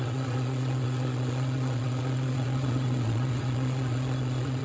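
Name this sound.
lathe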